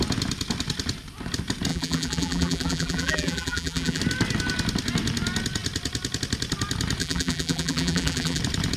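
Paintball markers firing rapid streams of shots, a dense, continuous rattle with a brief lull about a second in.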